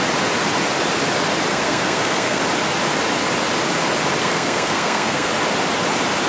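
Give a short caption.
Waterfall pouring into a pool.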